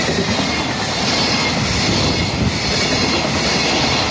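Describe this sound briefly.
JR Freight EF210 electric locomotive and its container wagons passing close by.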